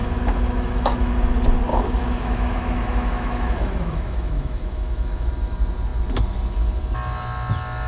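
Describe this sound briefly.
Electric motor of a powered engine-hatch lift whining steadily as the cockpit floor hatch is raised over the engine compartment.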